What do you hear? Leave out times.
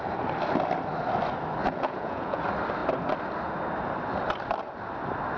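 Skateboard wheels rolling on concrete, with scattered sharp clacks of the board being popped and landed.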